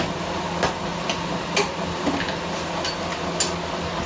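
Sharp metal clanks and knocks, about five over a few seconds, from the metal shoe moulds being handled and closed on a PVC shoe injection-moulding machine, over the machine's steady hum.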